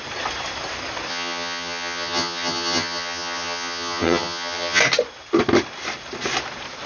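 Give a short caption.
A metal spoon clinking against a small glass as a drink is stirred, with many quick light clinks, over steady rain.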